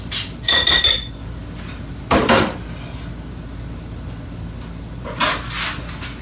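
Kitchen utensil and mixing bowl clinking and knocking: a loud ringing clink about half a second in, a duller knock a moment later, and two fainter knocks near the end.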